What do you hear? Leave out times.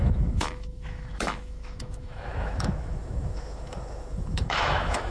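Shotguns firing at driven pheasants.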